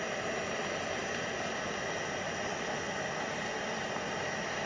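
Steady hiss of a camping gas burner with a heater top running, while hot water is poured from a kettle into a cup.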